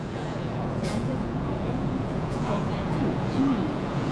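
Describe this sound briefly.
Busy subway station and train ambience: a constant low rumble under the chatter of a crowd of boarding passengers.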